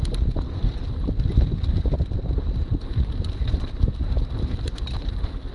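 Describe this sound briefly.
Wind buffeting the microphone over the rumble and rattle of a mountain bike rolling fast downhill on a rough grassy trail, with frequent sharp clicks and knocks from the bike as it goes over bumps.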